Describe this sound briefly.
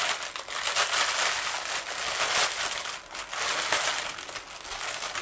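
Clear plastic bag packed with small bags of diamond-painting drills crinkling irregularly as it is handled and turned over by hand.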